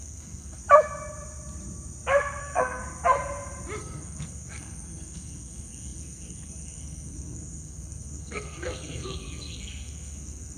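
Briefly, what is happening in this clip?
Kemmer cur squirrel dog barking at intervals: one bark, a pair, one loud bark.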